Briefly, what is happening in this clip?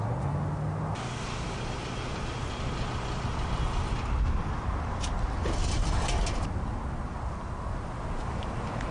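Compressed air hissing from an air-station hose into a tire on its rim while the tire is reinflated, with a low rumble of road traffic behind.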